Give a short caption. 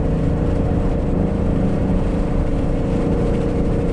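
Ford Mustang's engine and exhaust running at a steady cruise, heard from inside the moving car.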